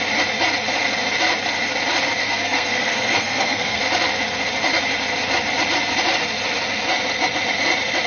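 YORK PS-100 NA electric water pump running with a steady, very rough and noisy grinding and a high whine through it: the sign of its worn, rusted motor bearing.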